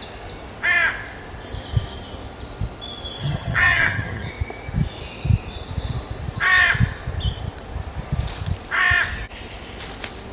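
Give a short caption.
Woodland birds: small songbirds singing high trills and chirps throughout.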